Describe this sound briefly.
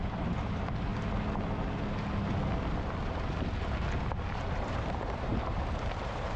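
Wind rushing and buffeting over a microphone held out the side window of a moving pickup truck towing a trailer on a dirt road, with the truck's running and road noise beneath.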